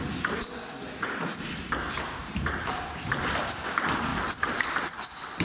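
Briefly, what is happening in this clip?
Table tennis ball clicking against bats and the table during rallies, with voices talking in the background.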